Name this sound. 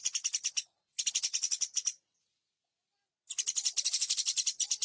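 sparrow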